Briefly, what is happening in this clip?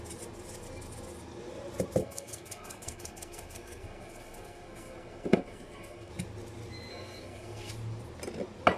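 Food-prep handling at a sushi counter: a handful of sharp knocks and clatters of utensils and containers set down or moved.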